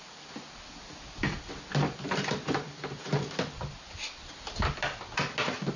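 Hard plastic knocks, clicks and rattles as a plastic sprayer tank and a plastic cover are handled on an ATV rack. The sounds start about one and a half seconds in, with the loudest knock soon after and a cluster of knocks near the end.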